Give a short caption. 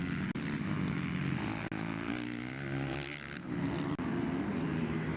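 Several motocross bikes racing together, engines revving up and down through the turns, many overlapping pitches rising and falling.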